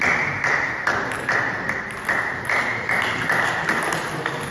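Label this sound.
table tennis ball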